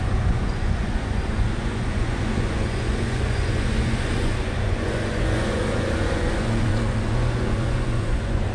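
Steady low rumble of road traffic with a constant low hum, and no distinct events.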